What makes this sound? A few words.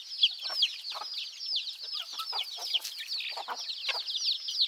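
chick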